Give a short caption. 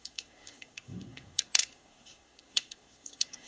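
Scattered small clicks and light scrapes of a pry tool working a ribbon and cover loose inside an opened MacBook Pro.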